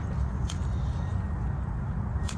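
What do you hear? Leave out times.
Kitchen work.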